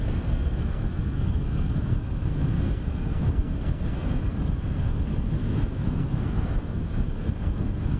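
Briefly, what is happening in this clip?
Harley-Davidson XL883C Sportster's air-cooled V-twin engine running steadily as the motorcycle cruises along, mixed with wind noise.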